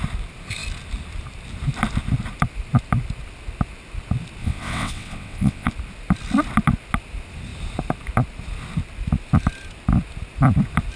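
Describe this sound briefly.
Irregular clicks and low thumps of handling noise on a body-worn GoPro, over a steady wash of river water.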